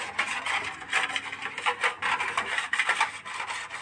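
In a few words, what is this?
utensil scraping tray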